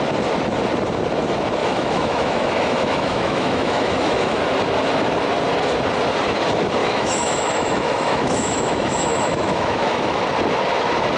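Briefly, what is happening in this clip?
Train running on the rails, heard from on board: a steady loud rumble of wheels and carriage.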